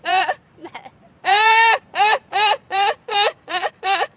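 A woman laughing hard: one longer high-pitched whoop about one and a half seconds in, then a quick run of short "ha" bursts, about three a second.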